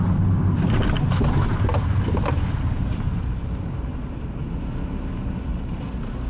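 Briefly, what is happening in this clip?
Car cabin noise while driving.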